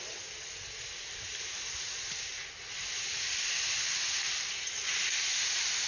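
Giant slalom skis carving turns on hard-packed snow: a steady high hiss of the edges scraping, dipping briefly between turns and growing louder about three seconds in as the skier comes nearer.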